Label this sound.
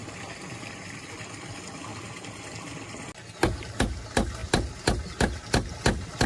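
chopping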